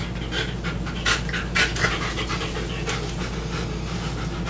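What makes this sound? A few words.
dog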